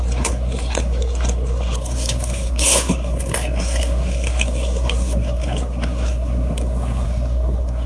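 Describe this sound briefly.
Close-up chewing and biting into honey garlic chicken and rice, with many small crisp clicks and a few louder soft thumps. A steady low hum lies underneath.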